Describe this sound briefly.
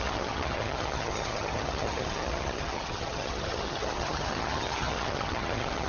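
Mountain stream water rushing steadily close by, a continuous even hiss of flowing water.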